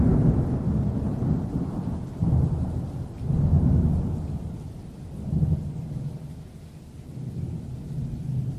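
Thunder rumbling in repeated low swells over the steady hiss of rain.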